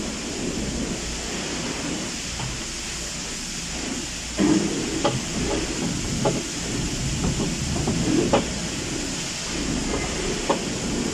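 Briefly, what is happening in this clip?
Scattered light clicks and knocks of a plastic intake manifold being handled and seated onto the engine by hand, over a steady background hiss.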